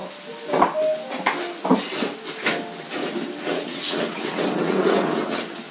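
Food sizzling on a hot barbecue griddle while metal utensils clatter and scrape against it in irregular knocks.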